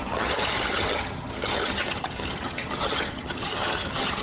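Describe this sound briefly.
Soft, irregular crinkling and rustling as shredded coconut is added to cookie dough and worked in by hand.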